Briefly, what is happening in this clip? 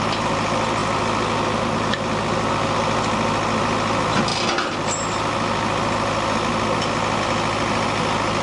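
Diesel engine of an Atlas Copco ROC 642HP crawler drill rig running.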